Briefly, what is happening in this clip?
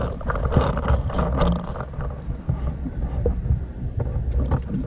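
Loud rumbling wind and handling noise on a body-mounted camera's microphone as a paintball player moves across the field, broken by a few sharp clicks.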